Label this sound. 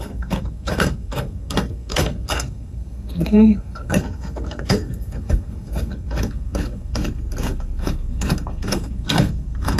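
screwdriver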